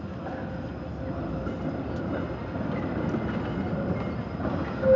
Poznnan, downtown, near Okraglak office building - evening tram activity
many trams cross their way at this intersection distributing denizens to all parts of the city. seems that they have quite a busy schedule as trams pass here continually. the squeal of wheels on the tracks and car rattle reverberates nicely off the old tenements.
Poznan, Poland, October 2014